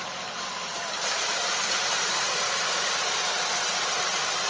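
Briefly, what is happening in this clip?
Kubota KL270 semi-crawler tractor's diesel engine running steadily as it pulls a Kobashi 3-metre harrow through a flooded rice paddy, puddling the mud.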